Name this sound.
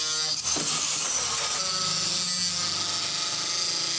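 angle grinder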